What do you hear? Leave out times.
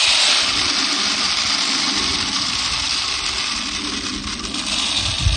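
Bird seed pouring from a plastic tub.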